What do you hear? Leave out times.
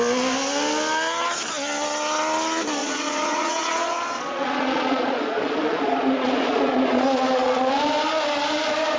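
Open-cockpit sport prototype race car engine revving hard through a cone slalom. Its pitch climbs and drops over and over as the driver accelerates, shifts and lifts between cones.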